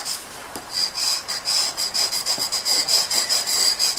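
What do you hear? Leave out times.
A pastel scrubbed rapidly back and forth on paper.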